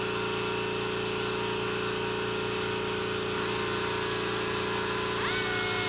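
A hand drill running steadily as it bores through aluminium sheet. Its whine rises in pitch once, near the end.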